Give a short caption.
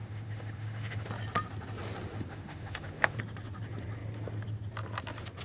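A seven-month-old Brittany puppy panting rapidly in quick, even breaths.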